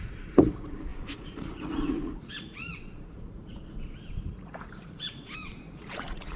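Birds calling in short arched chirps, a run of them around the middle and more near the end. A single knock just under a second in is the loudest sound.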